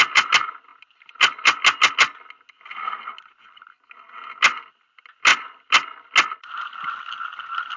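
Semi-automatic paintball marker firing: two rapid strings of about five or six shots each, then four single shots over the next few seconds. A steady background hiss fills the last few seconds.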